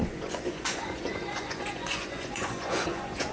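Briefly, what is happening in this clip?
Close-miked eating sounds.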